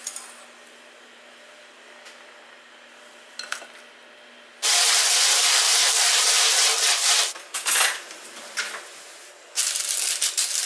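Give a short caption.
Kitchen clatter: metal pans, an oven rack and utensils knocking at irregular intervals.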